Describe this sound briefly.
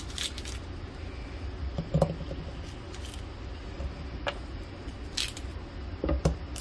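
Knife cutting nectarines on a plastic cutting board: scattered light clicks and taps of the blade on the board and of the fruit being handled, over a faint low hum.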